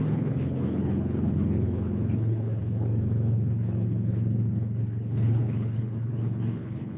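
A steady low mechanical rumble with a slight shift in pitch about one and two and a half seconds in, and a few faint clicks near the end.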